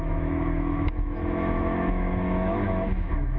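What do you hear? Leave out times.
Skoda Felicia 1.3's four-cylinder engine under hard driving, heard from inside the cabin: the revs climb and drop through the gears.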